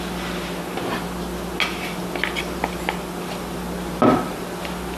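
Kitchen utensils clinking and tapping against a glass mixing bowl: a sharp click about one and a half seconds in, a few light ticks after it, and a louder knock with a short ring about four seconds in, over a steady low hum.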